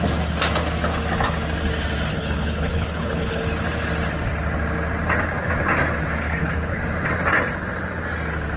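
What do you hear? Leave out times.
Excavator engine running steadily at an even low pitch, with a few short sharp knocks.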